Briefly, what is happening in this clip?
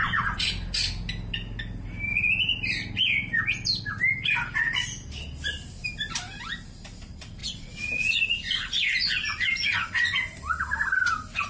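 White-rumped shama (murai batu) calling: many short notes and quick up-and-down whistled phrases in irregular runs with brief pauses. These are female shama calls, the kind played as a lure to bring a male into breeding condition.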